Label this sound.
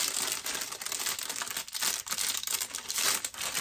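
plastic bag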